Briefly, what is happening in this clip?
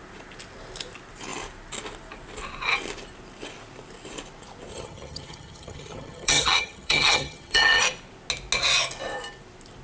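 Metal spoon and fork clinking and scraping against a ceramic bowl of rice while eating.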